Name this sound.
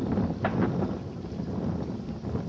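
wind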